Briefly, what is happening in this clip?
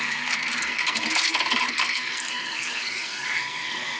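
Handheld gas blowtorch hissing steadily as it heats rubbery underseal on a car's wheel arch.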